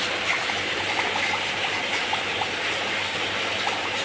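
Steady rushing, water-like noise, with a few faint ticks.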